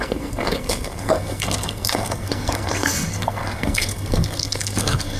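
Close-miked eating: noodles slurped and chewed, with many short wet smacking clicks and a couple of airy slurps, one about two and a half seconds in and one near the end.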